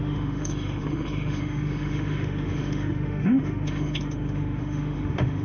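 Thin stream of tap water running into a small sink basin, over a steady low hum. A short click comes near the end.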